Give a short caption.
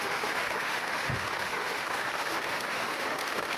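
Large crowd applauding, a steady dense patter of many hands clapping at once.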